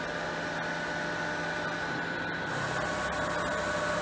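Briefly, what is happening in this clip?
DECKEL FP 3 NC milling machine powered up and running, a steady hum with a constant high whine.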